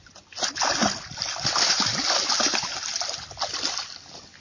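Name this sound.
fish splashing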